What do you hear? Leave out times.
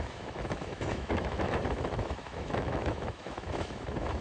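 Express passenger train running fast, heard from an open coach doorway: a steady rumble of the coach, with repeated clicks of the wheels over rail joints.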